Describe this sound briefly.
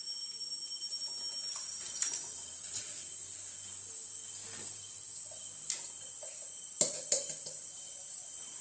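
A metal spoon scrapes and knocks against an aluminium rice-cooker pot and a wok as cooked rice is scooped in and stirred, giving a dozen or so sharp clinks spread through.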